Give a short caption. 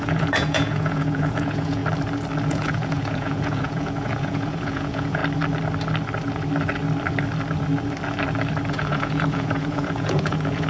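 Kitchen sounds.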